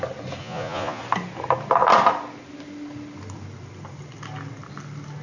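Kitchenware clinks and knocks from a metal kettle and a ceramic cup, the loudest one sharp knock about one and a half seconds in. After that it goes quiet, and near the end hot water starts to pour from the kettle into the cup.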